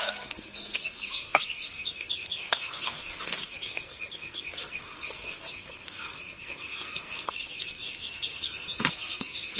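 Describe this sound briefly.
A metal fork scrapes and clatters against an enamel bowl while mixing rice.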